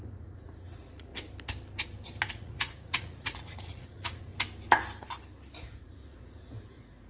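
Wooden pestle pounding shredded green mango in a granite mortar while a metal spoon scrapes and turns it, giving irregular knocks and clinks, the loudest a little past the middle.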